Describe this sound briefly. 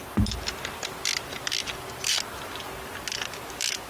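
A steel bolt being worked into a freshly drilled hole in a metal mounting plate: a scatter of short scrapes and clicks.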